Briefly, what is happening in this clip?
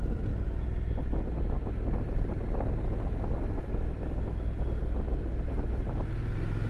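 Honda NC750X's parallel-twin engine running steadily under way, heard from on the bike with a haze of wind rush.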